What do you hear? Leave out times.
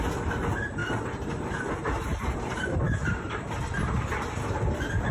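A carousel turning: a steady rumble and clatter from the rotating platform and its drive, with a few louder knocks.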